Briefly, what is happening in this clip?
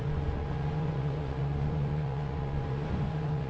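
Pontoon boat's motor running steadily under way, a steady hum with wind rushing over the microphone.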